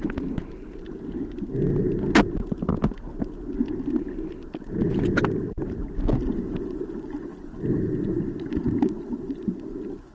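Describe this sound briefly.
Muffled underwater water noise picked up by a submerged camera.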